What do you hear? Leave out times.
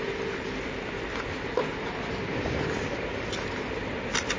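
Garden trowel working potting soil in a plastic planter: quiet, with a few sharp clicks and taps.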